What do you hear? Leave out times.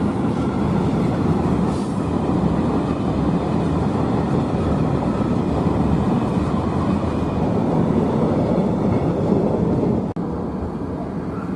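Freight trains passing through a station.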